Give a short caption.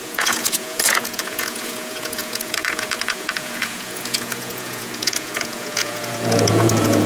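Small hand tools clicking and tapping against an opened tablet's frame and circuit board: scattered sharp clicks, several in quick clusters, over a faint steady hum.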